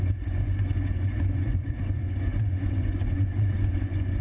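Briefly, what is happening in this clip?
Steady wind rush and road rumble on the microphone of a camera riding with a bicycle race, heavy and low, dotted with small clicks and rattles.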